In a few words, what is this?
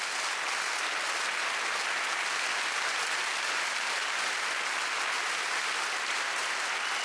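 audience applause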